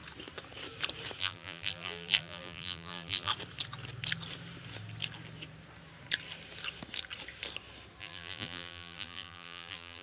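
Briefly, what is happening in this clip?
Close-miked eating of curry and rice by hand.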